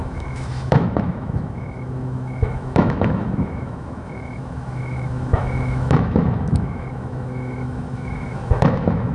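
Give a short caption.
Aerial firework shells bursting overhead.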